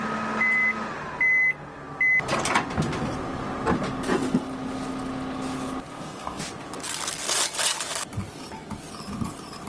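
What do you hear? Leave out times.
Panasonic Bistro microwave oven: control-panel beeps as it is set.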